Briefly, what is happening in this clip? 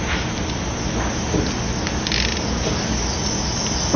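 A hand ratchet and socket click and clink a few times on a steel bolt as it is run back into a Hanbell screw compressor's slide piston, over a steady background hum.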